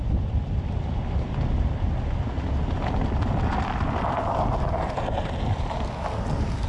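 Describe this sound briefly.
Wind buffeting the microphone over a steady low rumble of a vehicle rolling slowly.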